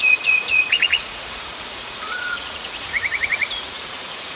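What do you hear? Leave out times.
Rainforest birds chirping and trilling over a steady rush of falling water.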